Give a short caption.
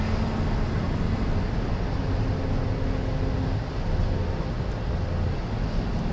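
Steady road noise heard from inside a moving car on a highway: a low rumble of tyres and engine with a hiss over it.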